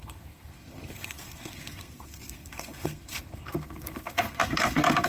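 Cast net being hauled up out of the water, with water splashing and pattering off the mesh. It builds to a loud run of splashes and ticks about four seconds in.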